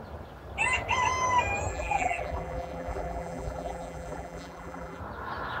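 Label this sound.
rooster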